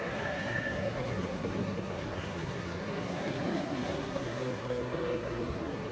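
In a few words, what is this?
train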